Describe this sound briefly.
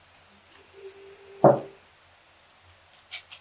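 Light clicks and taps of small metal parts and screws being handled while the choke thermostat cap and its bracket are fitted to a carburetor.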